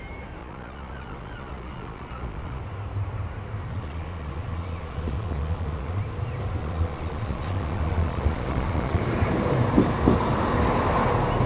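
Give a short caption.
Southern Class 171 Turbostar diesel multiple unit approaching and running into the platform.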